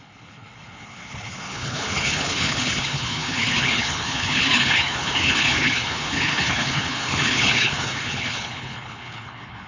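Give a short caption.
Electric intercity train, an Sr2 locomotive hauling double-deck coaches, approaching and passing through without stopping.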